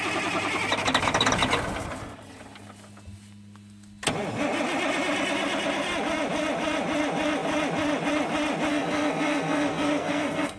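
Freightliner FLD120 truck's diesel engine being cranked by its starter in two tries, a short one of about three seconds and then a longer one of about six seconds, turning over rhythmically without catching. The men suspect air still in the fuel lines to the injectors.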